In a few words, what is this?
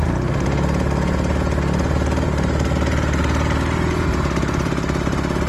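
motorcycle engine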